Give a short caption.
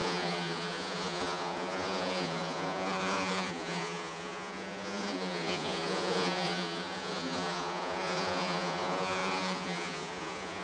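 Several quarter midget race cars' small single-cylinder engines buzzing at high revs, overlapping.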